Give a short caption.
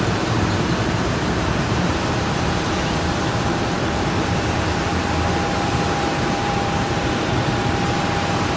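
A steady rushing noise with no distinct bangs or events, and a faint thin tone that comes and goes.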